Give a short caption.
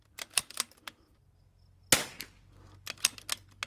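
Shots from a RimX bolt-action .22 LR target rifle firing match rimfire ammunition.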